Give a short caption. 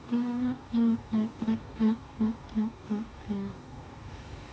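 A young woman humming a tune with closed lips.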